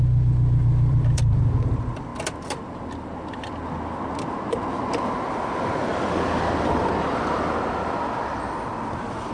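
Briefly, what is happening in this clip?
Honda S2000's engine idling steadily.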